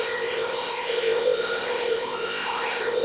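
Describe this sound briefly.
Upright vacuum cleaner running steadily: a constant motor whine over a loud rush of air as it is pushed over a rug and a wood floor.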